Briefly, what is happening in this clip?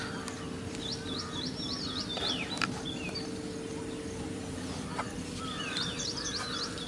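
Small birds chirping in short runs of quick notes, over a steady low hum.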